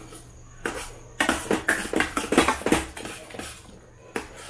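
Steel ladle scraping and knocking against a steel saucepan in quick, irregular strokes while stirring a thick, cooking rice-flour and milk dough. The strokes are busiest in the middle.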